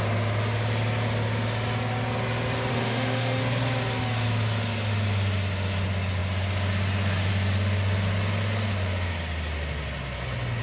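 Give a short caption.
Shaktiman (MAN 415) military truck's diesel engine running after a cold start from years of standing.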